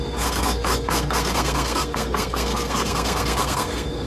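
Marker scribbling on a paper coffee filter in quick, short strokes, faint; it starts about half a second in and stops about four seconds in.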